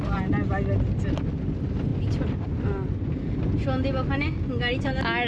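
Wind on the microphone: a steady low rumble, with faint voices talking in the background and louder speech near the end.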